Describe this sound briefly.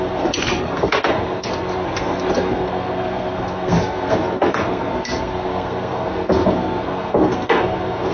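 Scattered clinks and knocks of metal as hold-down clamps and an aluminium plate are taken off a drill press table, over a steady machine hum.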